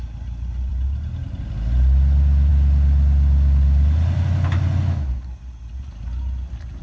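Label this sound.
truck engine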